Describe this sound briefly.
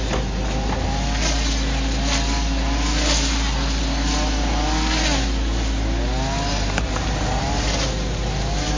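New Holland Kobelco E50.2 mini excavator heard from its cab: the diesel engine runs steadily under load while the hydraulics whine, rising and falling in pitch as the arm and bucket work. Occasional knocks and scrapes come from the bucket digging silt out of the ditch.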